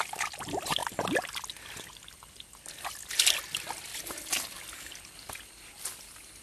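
Hands sloshing and splashing in shallow muddy water while groping for fish, with irregular small splashes and drips that thin out in the last few seconds.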